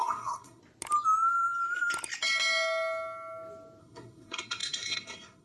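African grey parrots whistling: a short rising whistle, then a held whistle lasting about a second, then a bell-like ringing tone that fades over about a second and a half, followed by brief rough, scratchy calls.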